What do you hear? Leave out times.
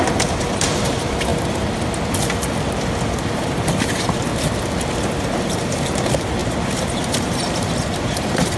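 Steady machinery noise with a faint hum, broken by scattered sharp clicks and rattles as live langoustines are handled and dropped into polystyrene boxes.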